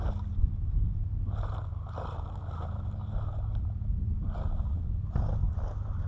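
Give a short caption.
Small electric RC truck driving over dirt, gravel and grass, its running noise coming and going, over a steady low hum.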